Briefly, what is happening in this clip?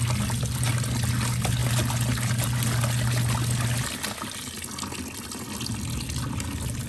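Portable washing machine running: a steady low motor hum under a constant rush of water as the tub fills and churns with towels.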